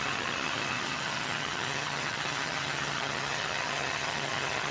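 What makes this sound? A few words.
motorcycle engine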